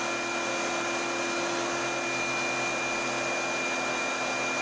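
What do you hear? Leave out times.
Walita food processor chopping parsley, its motor running at a steady whine.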